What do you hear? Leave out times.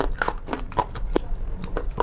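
Slate pencils being bitten and chewed close to a clip-on microphone.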